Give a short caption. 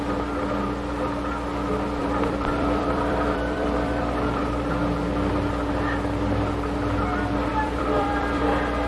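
A steady film-soundtrack drone of several held tones.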